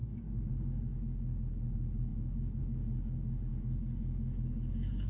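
1968 Oldsmobile 442's V8 running steadily at low speed, a deep, even engine note heard from inside the cabin.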